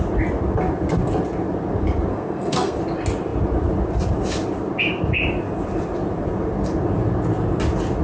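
Light clicks and rustling from hands handling small items, with two short high chirps a little past halfway.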